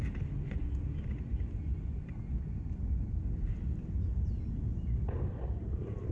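Wind buffeting the microphone: a steady, fluttering low rumble. A single sharp click sounds about five seconds in.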